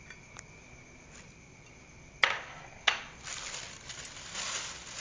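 Two sharp clinks of a small glass bowl knocking on a ceramic tiled floor, about half a second apart, followed by rustling from about three and a half seconds in.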